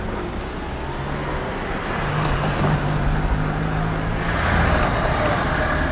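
A vehicle engine droning steadily, swelling louder a little past the middle as something passes and then easing off.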